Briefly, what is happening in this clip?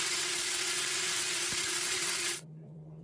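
Electric hand mixer beating eggs, running at one steady speed.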